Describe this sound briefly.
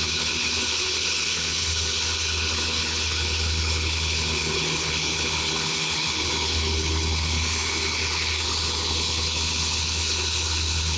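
Electric car polisher running with its pad on the paint, buffing an all-in-one polish under light pressure, little more than the machine's own weight.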